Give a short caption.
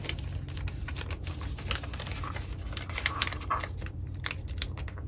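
Sheet of origami paper rustling and crinkling as hands fold it, press it flat and sharpen its creases, with short crackles throughout.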